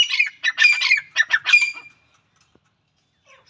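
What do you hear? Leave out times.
Grey francolin calling.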